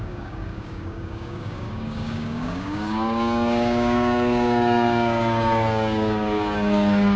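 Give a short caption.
Propeller-driven RC scale model of a Morane-Saulnier D-3801 fighter in flight, its motor and propeller droning steadily.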